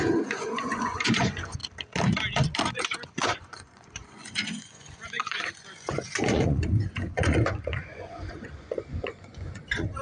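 Skateboards on concrete: sharp clacks and knocks of boards throughout, and a rumble of wheels rolling from about six to seven and a half seconds in, with people's voices under them.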